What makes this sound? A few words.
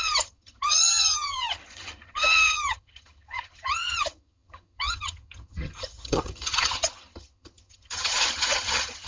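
kitten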